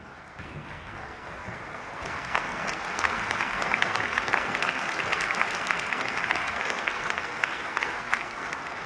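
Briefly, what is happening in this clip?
Concert-hall audience applauding.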